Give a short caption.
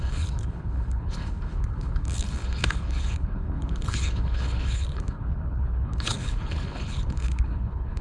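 Fishing reel ratcheting in irregular short bursts.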